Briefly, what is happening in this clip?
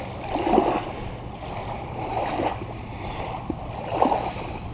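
Outdoor wind and water noise at the shoreline: wind on the microphone.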